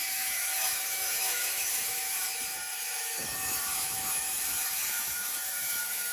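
Cordless drill running continuously at speed in a screw or hole at a metal bracket, a steady motor whine, with a rougher low rattle added about three seconds in.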